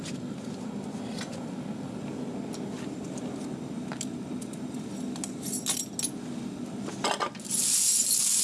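Propane-fired foundry forge running with a steady low rush, with scattered light clinks of aluminum dog tags being handled. For the last two seconds a louder hissing crackle sits over it.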